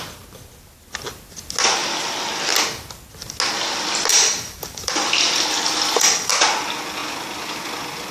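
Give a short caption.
Small electric motor of a remote-controlled bottle raft running, its propeller churning bathtub water, with a faint steady hum under the hiss. Several sharp knocks and clicks come through, and the sound cuts out briefly a few times.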